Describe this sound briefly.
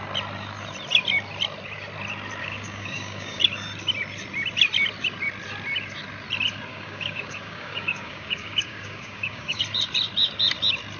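Several common mynas calling: a busy, irregular mix of short whistles, sharp clicks and chattering notes.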